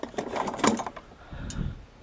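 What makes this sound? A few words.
metal handling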